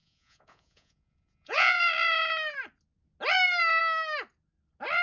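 Three long, acted screams ("Yaaaah!") voiced by a person reading a comic book aloud, each held at a steady pitch and dropping at its end; the first begins about one and a half seconds in, the third near the end.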